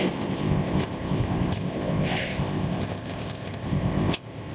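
Steady rumbling kitchen noise, with black-eyed beans tipped from a steel bowl dropping into a large pot of simmering curry; the noise dips briefly near the end.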